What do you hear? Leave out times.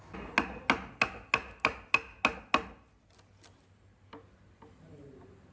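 Hammer driving nails.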